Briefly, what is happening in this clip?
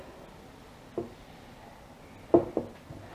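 Plywood slide table of a home-built CNC mill base pushed back and forth on steel smooth rods, giving a series of sharp wooden knocks as it shifts and bumps. The knocks come singly and in quick pairs and threes.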